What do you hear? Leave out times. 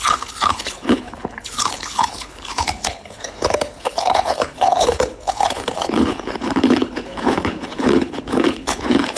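Ice cubes bitten and chewed, a close, continuous run of sharp crunches and cracks as the ice breaks between the teeth.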